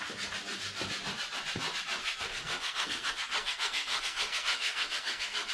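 Sandpaper being rubbed by hand over a painted plaster wall in quick, even back-and-forth strokes, several a second, sanding down paint that is peeling off fresh plaster it was badly applied to.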